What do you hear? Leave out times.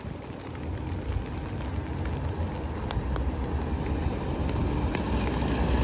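Rain on a clear plastic umbrella.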